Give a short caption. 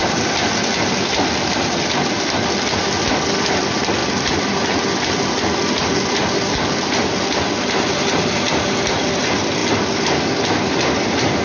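1976 Windmöller & Hölscher Matador S flat/satchel paper bag making machine running in production, the paper web feeding through it: a steady, fast mechanical clatter over a constant hum.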